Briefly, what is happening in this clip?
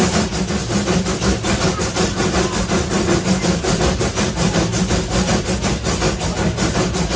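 Small vintage steam locomotive running under steam, a steady mix of exhaust beats and wheel-on-rail noise, heard from the coach directly ahead of it.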